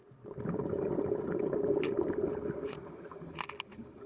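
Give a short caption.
Scuba diver's regulator exhaust bubbles heard underwater.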